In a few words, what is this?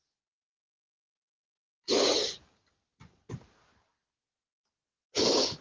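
breath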